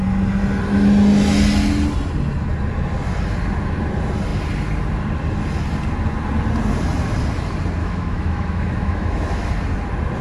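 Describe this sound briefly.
Car engine idling, heard from inside the cabin while stopped at a traffic light, with other vehicles passing.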